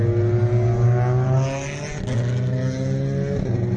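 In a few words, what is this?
rally car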